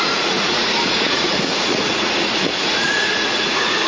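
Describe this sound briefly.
Jet airliner engines running at an airport, a steady even rushing noise.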